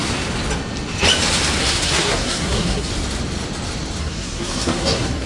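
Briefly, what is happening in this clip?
Loaded freight train of covered hopper cars rolling past close by: a steady rumble of steel wheels on the rails, with irregular sharp clicks and knocks as the wheels cross the track.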